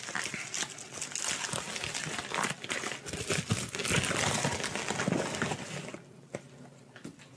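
Packaging being opened by hand: faint crinkling and tearing with scattered small clicks, dying down about five and a half seconds in.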